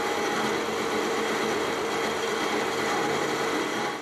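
Metal lathe running steadily while its turning tool finish-cuts the outside of a steel scaffolding-pipe sleeve, a steady machining noise with a low hum under it that fades out near the end.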